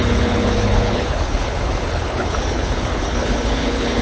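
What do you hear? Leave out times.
A heavy rotator tow truck driving under way: a diesel engine runs over a steady low rumble of road noise, and its tone steps up and down in pitch several times through the gears.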